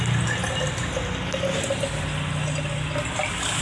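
Water being poured from a plastic bottle into a glass jar, a faint steady pouring sound.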